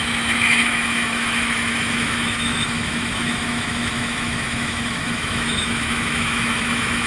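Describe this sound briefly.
Personal watercraft (jet ski) engine running steadily while cruising, a steady drone under a broad hiss.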